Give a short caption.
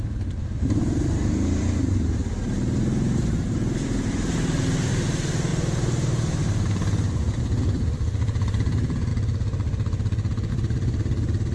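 Quad bike (ATV) engine running, its pitch rising and falling again and again as the throttle is worked.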